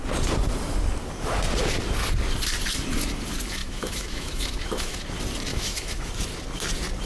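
Hands handling small metal machine parts: rustling with scattered light clicks and knocks of metal, busiest in the first few seconds.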